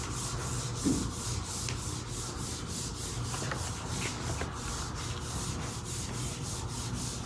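Whiteboard eraser wiping across a whiteboard in quick, faint back-and-forth strokes, about four a second, with a small click about two seconds in.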